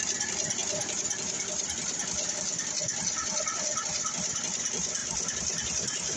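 Automatic LED insertion machines running: a fast, steady mechanical clatter from the insertion heads cycling, over a constant high hiss.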